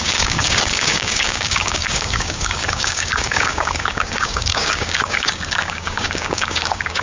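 A macaque chewing food, heard as irregular crisp crunching clicks, busiest about half a second in.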